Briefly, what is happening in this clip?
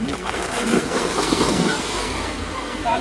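River water splashing as a person wades in and plunges forward to swim.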